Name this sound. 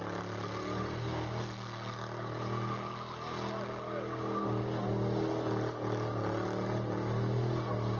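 car engine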